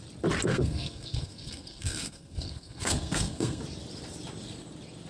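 Hands crumbling bread bait and handling small plastic snack packets on a wooden bench: a few short rustles and knocks, about half a second, two seconds and three seconds in.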